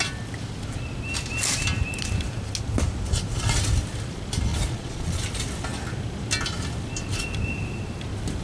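Long-handled metal spade scraping and digging hot coals out of a fire pit: a run of irregular scrapes and crunches as the blade works into the embers.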